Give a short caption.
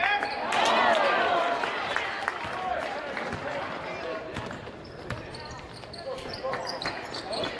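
A basketball dribbling and bouncing on a hardwood gym floor during live play, with repeated sharp bounces. Voices of players and the crowd carry and echo through the gymnasium around it.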